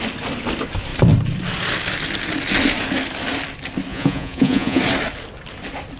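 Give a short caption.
Clear plastic packaging bag crinkling and rustling as it is handled and pulled off the resin printer's yellow acrylic cover among foam packing.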